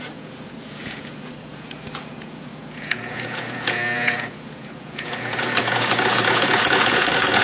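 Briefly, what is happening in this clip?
93-year-old Singer 128K sewing machine stitching through eight folded layers of fabric.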